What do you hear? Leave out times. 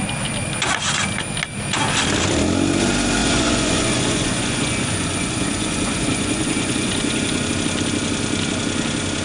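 Steady jet engine noise from a Boeing 777 taxiing after landing.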